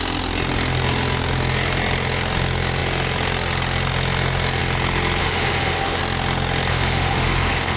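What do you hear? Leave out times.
Impact wrench hammering steadily on the CV axle nut at the front wheel hub, loosening it.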